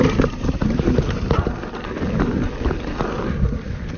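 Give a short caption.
Nukeproof Mega 297 enduro mountain bike ridden fast over a rocky desert trail: tyres crunching over gravel and stones, the frame and drivetrain rattling and clattering, with wind buffeting the microphone.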